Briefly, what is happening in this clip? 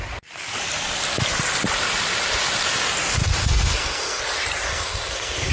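Steady rush of running water from a mountain stream.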